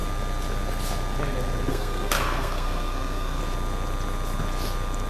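Steady hum of hangar equipment with a faint high whine, and one sharp click a little before halfway through.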